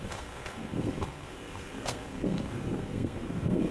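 Wind buffeting the microphone, a rough low rumble, with a few faint clicks of handling noise.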